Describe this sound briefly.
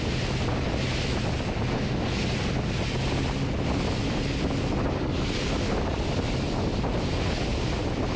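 Mercury 115 Pro XS outboard running at planing speed with a steady drone, under heavy wind buffeting on the microphone and the rush of water.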